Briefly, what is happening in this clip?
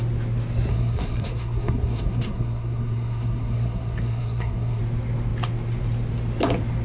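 Light handling noises at a desk: scattered soft clicks and rubbing.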